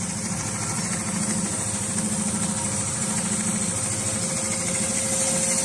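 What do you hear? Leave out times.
Richpeace two-head computerised sewing machine running at speed, a steady mechanical rattle with a held whine.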